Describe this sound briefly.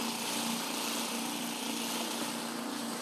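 Small 5 hp outboard motor running at a steady speed, pushing a small wooden boat along, with water hissing and splashing against the hull.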